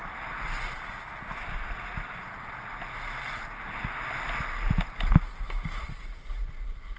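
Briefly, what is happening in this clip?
Skis sliding and scraping over packed snow in a steady hiss, with wind on the microphone and a few low thumps.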